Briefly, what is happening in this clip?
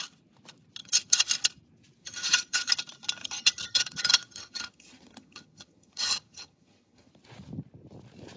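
Steel ratchet jack stands being raised by hand, their toothed bars clicking and rattling in quick clusters.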